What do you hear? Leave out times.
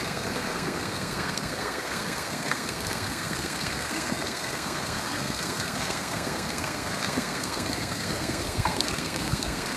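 Creek water running thick with broken ice floes.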